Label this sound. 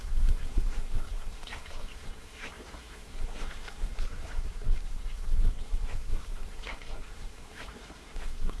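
water lapping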